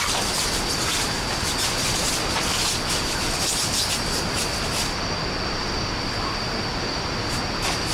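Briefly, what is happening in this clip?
Crickets trilling steadily, a high even chirr.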